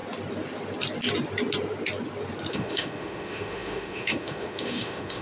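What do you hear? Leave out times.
Small plastic clicks and snaps of a Bakugan figure's hinged panels being folded shut by hand into its ball form: about a dozen sharp, irregular clicks.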